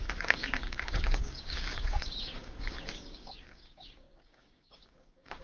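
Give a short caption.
Chickens clucking quietly, mixed with scattered clicks and scuffs.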